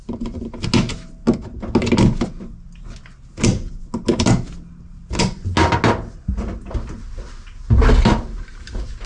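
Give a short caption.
About ten sharp clicks and knocks, irregularly spaced, from testing a newly installed GFCI outlet: a plug-in tester is pushed into and pulled from the receptacle and the outlet is handled with a gloved hand.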